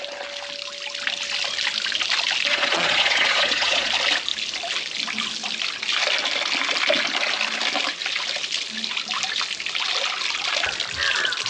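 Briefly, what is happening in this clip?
Water from a tap running and splashing into a metal bowl of raw beef pieces as they are rinsed and turned over by hand.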